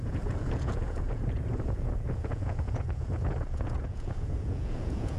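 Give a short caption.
Wind rushing over a helmet-mounted camera's microphone as a mountain bike descends a rough dirt track, with rattling and clicking from the bike and tyres over stones.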